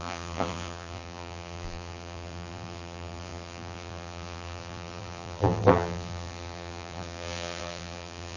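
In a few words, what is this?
frying food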